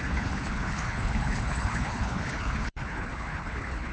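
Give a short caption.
Outdoor background noise.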